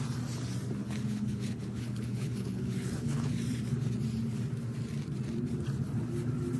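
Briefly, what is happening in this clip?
A steady low motor hum, like a running vehicle engine, with faint scattered clicks over it.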